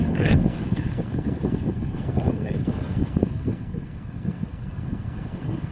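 Wind buffeting the microphone: a steady low rumble, with brief snatches of faint voices in the first half.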